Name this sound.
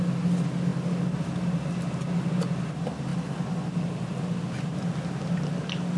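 machine hum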